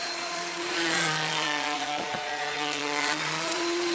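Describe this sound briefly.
Benchtop thickness planer running steadily.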